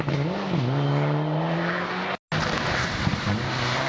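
Rally car engine revving hard as it accelerates away, its pitch dipping and climbing again at gear changes. It cuts off abruptly about halfway, and then another rally car's engine is heard, running at a steadier lower note as it comes into the corner.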